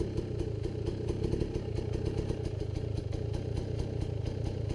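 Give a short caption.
A Husqvarna dirt bike's engine runs loud and close, revving as the bike claws over snow-covered rocks.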